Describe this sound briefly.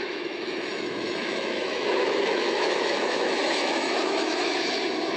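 Boeing 737 twin-jet airliner on landing approach with gear down.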